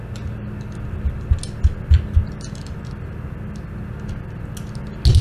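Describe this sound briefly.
Small clicks and handling knocks from screwdrivers, wires and push-button switches being handled while wiring.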